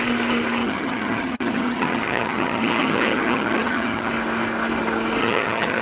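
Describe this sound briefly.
Handheld immersion blender running steadily in a bowl of boxed cake-mix batter, its motor hum wavering slightly in pitch as it works the mix.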